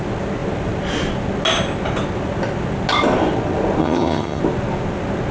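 A few light clinks and knocks of a metal spoon against a stainless steel mixing bowl: one sharp click about one and a half seconds in, then a looser cluster of softer clinks and knocks around three to four seconds in.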